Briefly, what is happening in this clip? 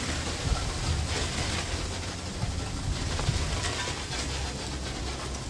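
Hand-held fire extinguisher discharging: a steady hiss of the spray jet.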